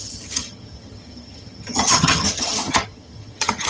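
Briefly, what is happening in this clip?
White cardstock rustling and sliding against the paper trimmer's board as it is handled and lined up, in a few short bursts with some light ticks.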